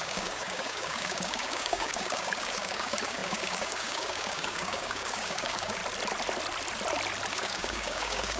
Sound effects > Natural elements and explosions
Recorded on Sony PCM A10.